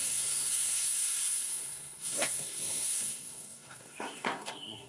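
Aerosol can of Weber grill spray (non-stick cooking oil spray) hissing onto grill grates in one long burst and then a second, shorter one. A few light knocks follow near the end as the can is set down.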